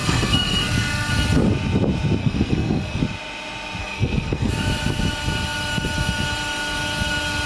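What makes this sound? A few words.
steriliser machinery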